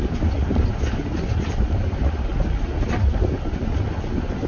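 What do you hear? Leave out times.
Car driving, heard from inside: a steady low rumble of road and engine noise.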